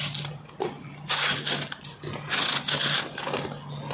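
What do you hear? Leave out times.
Kitchen knife slicing a fresh pear held in the hand: a run of short, irregular crisp cutting strokes.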